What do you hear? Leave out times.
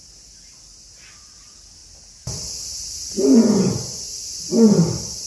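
A male lion roaring.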